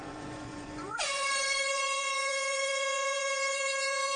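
Handheld compressed-air horn blown in one long, loud blast. It starts about a second in with a quick upward swoop, holds one steady note for about three seconds, then cuts off.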